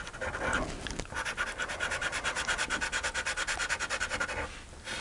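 Blue chalk scribbled back and forth on black paper, colouring in a drawn wheel: a fast, even scratching of about ten strokes a second, starting about a second in and stopping near the end.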